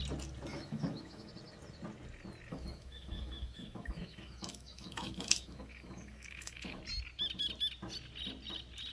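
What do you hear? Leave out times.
Small birds chirping and twittering in a calm ambience, with scattered light clicks.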